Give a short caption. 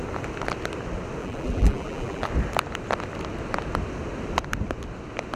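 Typhoon wind and heavy rain over a storm-tossed harbour: a dense, steady rush of wind and choppy water against the quay wall, thick with sharp crackles of rain striking. A few low thumps stand out.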